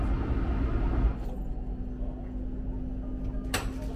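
Aircraft cabin background noise: a steady rumble that drops abruptly about a second in, leaving a quieter steady hum, with a single sharp click near the end.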